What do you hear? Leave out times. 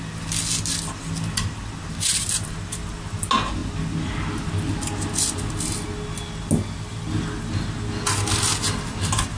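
A knife cutting through unpeeled peaches held over a stainless steel pot, with irregular soft taps and clicks as the blade and the falling chunks of fruit hit the pot.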